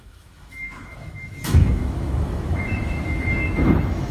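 Sliding passenger doors of a Sapporo Namboku Line 5000-series subway car opening at a station stop. A high steady tone comes on about a second in, then a sharp clunk as the doors move off, and a low rumble as they slide open. A second high tone sounds briefly partway through.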